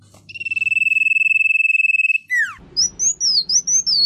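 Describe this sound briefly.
Caged sirtu, a small yellow songbird, singing in the iora-like 'nyipoh' style.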